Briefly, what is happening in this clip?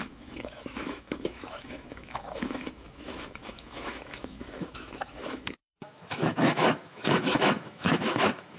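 Kitchen knife cutting cooked pig intestines on a thick wooden chopping block: soft, scattered cuts and crunches.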